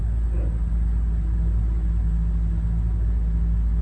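Tour boat's engine running steadily, a loud low rumble with an even hum.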